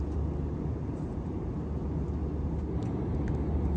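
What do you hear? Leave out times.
Airbus A320 cabin noise in flight: a steady, loud low drone of engines and airflow that swells and eases slightly.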